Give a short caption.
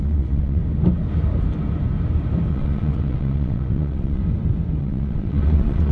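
A car driving, heard from inside the cabin: a steady low rumble of engine and tyres on a wet, snowy highway.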